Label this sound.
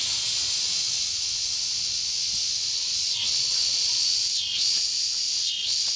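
cicada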